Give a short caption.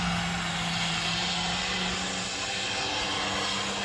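Pro stock pulling tractor's turbocharged diesel engine running loud and steady at high revs.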